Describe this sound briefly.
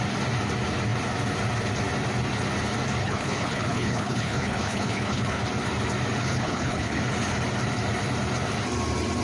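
Eggplant pieces frying in hot oil in a saucepan: a steady sizzle over a constant low hum.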